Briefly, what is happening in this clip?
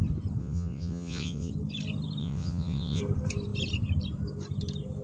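A steady low hum and rumble, with birds chirping over it.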